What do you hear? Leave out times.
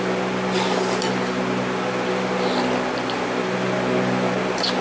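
A few short, soft slurps and sips of a man eating noodle soup from a bowl held at his mouth, over a steady low hum.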